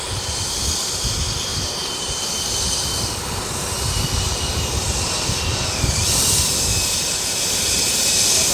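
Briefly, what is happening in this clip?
The Schubeler 120 mm electric ducted fan of an Avanti XS RC jet whining at low throttle while taxiing.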